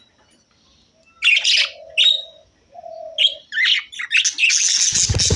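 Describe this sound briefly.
Budgerigars chirping and warbling in short scattered calls.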